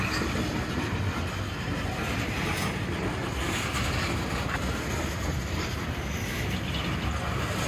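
Freight train cars rolling past, a steady rumble of wheels on rail with a faint clickety-clack.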